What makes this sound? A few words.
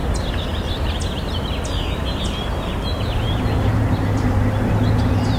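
birds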